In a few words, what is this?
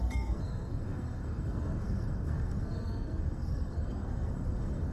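freight train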